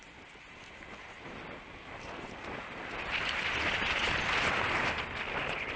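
Wind and rubbing noise on the microphone of a loosely strapped, chest-mounted GoPro while riding a mountain bike on tarmac, a steady hiss that grows louder about three seconds in.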